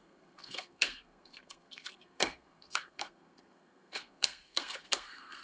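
A stack of glossy trading cards being flipped through by hand, one card at a time: about ten short, irregular clicks and slides of card stock snapping against card stock.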